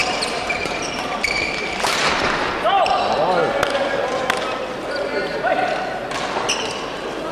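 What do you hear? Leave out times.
Badminton doubles rallies on an indoor court: sharp racket strikes on the shuttlecock at irregular intervals, mixed with short squeaks of court shoes on the floor, over voices from around a large hall.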